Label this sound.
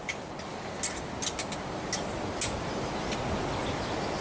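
crossbow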